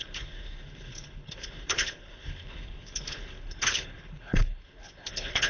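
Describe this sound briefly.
Aluminium fire-service extension ladder's fly section being worked on its rope halyard: irregular sharp metal clicks and clanks as the sections slide and the rung locks ride over the rungs.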